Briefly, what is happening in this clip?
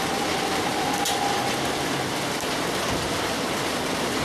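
Steady rain falling.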